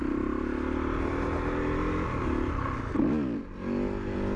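Husqvarna SMR 510 supermoto's single-cylinder four-stroke engine running at low speed. Its pitch creeps up over the first two seconds, then one quick rise and fall in revs comes about three seconds in before it settles again.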